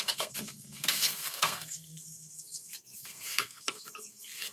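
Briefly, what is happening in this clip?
Hand tools and metal scooter parts clinking, knocking and scraping during disassembly, in an irregular run of sharp clicks and scrapes.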